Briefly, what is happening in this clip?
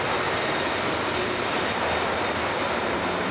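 Boeing 747-400's four General Electric CF6-80C2 turbofans running as the jumbo jet moves past on the ground.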